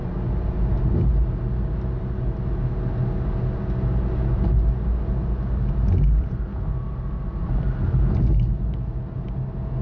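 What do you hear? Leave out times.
Steady road noise of a car driving at highway speed, about 60 mph, heard from inside the cabin: tyre rumble and engine drone.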